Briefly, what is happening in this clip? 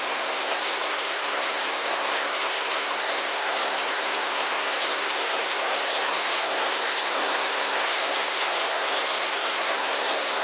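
Heavy rain falling steadily: a dense, even hiss of drops, bright and with little low rumble.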